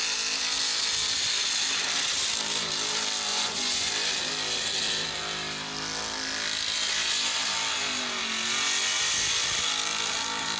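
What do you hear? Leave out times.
Small cab-over ute's engine held at high revs in a tyre-smoking burnout, the rear tyres spinning on the track.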